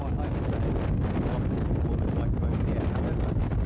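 Wind noise on an unshielded standard microphone in a wind tunnel blowing at about 15 metres per second: a steady, low, buffeting rush strong enough to make speech almost impossible to understand.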